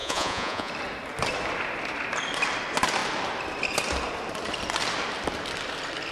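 Badminton rackets hitting a shuttlecock back and forth in a rally: five sharp cracks, one about every second or so. Short squeaks from shoes on the court floor come in between, over a steady background of hall noise.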